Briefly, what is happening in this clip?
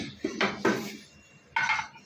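Wooden spatula knocking and scraping against a nonstick frying pan of heating oil.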